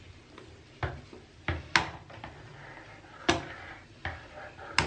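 Plastic squeeze bottle of toilet descaler gel being squeezed and handled over a bathtub, giving about half a dozen sharp, irregular clicks and knocks.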